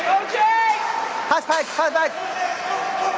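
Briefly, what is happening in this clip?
Ice hockey rink in play: voices shouting and calling throughout, with several sharp bangs of the puck, sticks or bodies hitting the boards and glass.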